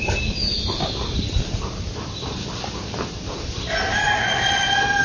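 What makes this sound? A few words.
animal call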